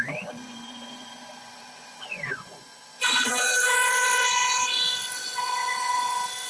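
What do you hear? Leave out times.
CNC router's stepper motors whining in short rising-and-falling glides as the gantry makes rapid moves.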